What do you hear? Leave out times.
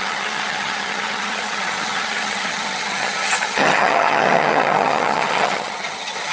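An Aveling-Barford machine running steadily with an even hum, and two louder bursts of noise with a few sharp clicks.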